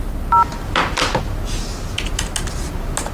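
A mobile phone's short two-tone beep as the call ends, then clicks and taps at the desk: two louder knocks about half a second in and a quick run of light, sharp clicks like computer keys a little later.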